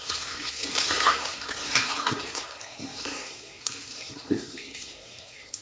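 A hand squeezing and kneading raw chicken pieces with sliced onion in a steel bowl: faint, irregular wet squelching with small crackles.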